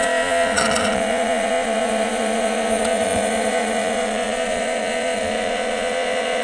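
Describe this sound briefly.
Small electric motor running steadily on supercapacitors with a buzzing hum of several steady tones.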